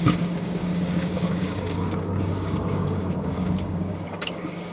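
A steady low hum inside a car cabin, its lower note dropping out near the end, with a faint hiss and a few soft clicks as a foil-wrapped taco is handled and eaten.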